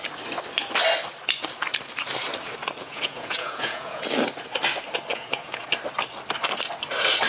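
Close-up mouth sounds of a person eating: slurping sticky, sauce-coated noodles and chewing with wet smacks, with several longer slurps near the middle and toward the end.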